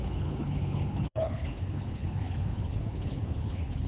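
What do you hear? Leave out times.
Outdoor ambience: a steady low rumble under runs of quick repeated chirps from birds or insects.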